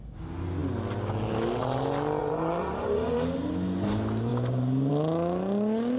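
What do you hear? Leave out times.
Nissan GT-R Spec V's 3.8-litre twin-turbo V6, breathing through a titanium exhaust and upgraded Y-pipe, accelerating hard through the gears.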